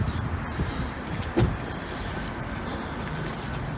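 Steady outdoor background noise with scattered light clicks and a sharper knock about one and a half seconds in.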